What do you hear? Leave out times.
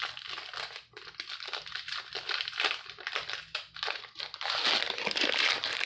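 Foil wrapper of a 2019 Leaf Draft football card pack crinkling and tearing as it is handled and ripped open.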